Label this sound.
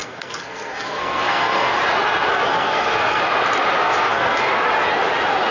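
baseball bat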